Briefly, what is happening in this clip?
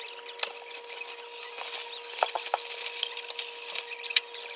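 Rustling and scrunching of a puffy quilted fabric bag being handled and packed, with scattered small clicks and taps. A faint steady hum runs underneath.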